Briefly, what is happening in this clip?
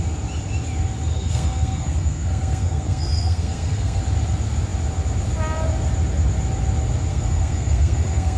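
Low, steady rumble of an approaching diesel freight train, slowly growing louder as it nears. A faint steady high tone runs over it.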